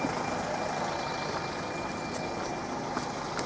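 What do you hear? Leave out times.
Road vehicles waiting at a closed level crossing.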